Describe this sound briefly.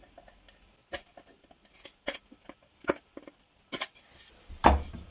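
Woodworking bench work: irregular knocks and clicks of wood pieces and hardware being handled.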